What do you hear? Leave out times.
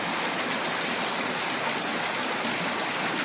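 Heavy rain falling steadily, with water streaming off the edge of a corrugated roof and splashing onto the ground below.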